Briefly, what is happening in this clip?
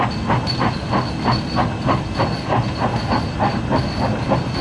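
SY-class 2-8-2 steam locomotive hauling a passenger train.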